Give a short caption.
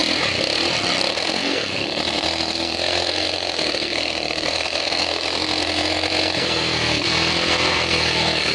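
BSA 441 cc single-cylinder four-stroke engine of a Metisse scrambles bike racing under full load, its revs repeatedly rising and falling.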